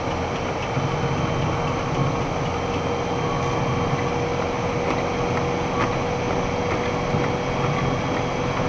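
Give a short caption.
Box truck cab at highway speed, about 60 mph: steady engine, tyre and wind noise with a low rumble and a steady whine running through it.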